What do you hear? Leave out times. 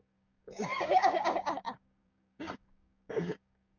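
A girl in a fit of uncontrollable laughter.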